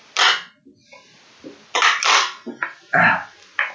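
Drinking from a plastic water bottle: a series of sharp clicks and crackles from the bottle and the mouth. The loudest is a sharp snap about half a second in, then a cluster of clicks about two seconds in.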